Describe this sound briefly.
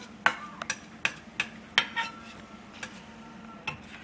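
A slotted metal spatula scrapes and taps against a stainless steel frying pan as scrambled eggs are stirred, giving irregular sharp clicks and scrapes. A steady low hum runs underneath.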